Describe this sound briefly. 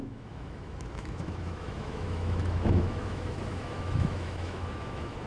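Car idling in a parking garage.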